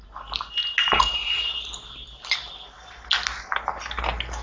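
Close-miked eating by hand: fingers squishing and gathering turmeric rice on a steel plate, then lip smacks and chewing, with a few sharp wet clicks.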